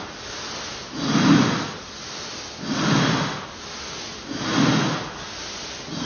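A man breathing hard and rhythmically into a handheld microphone, heard over a PA: a loud, blowing breath about every second and a half with quieter breath between, leading a group breathing exercise.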